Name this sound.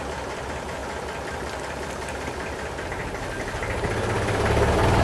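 birds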